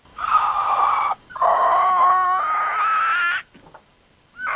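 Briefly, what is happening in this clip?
A man's voice letting out three loud, high shrieks.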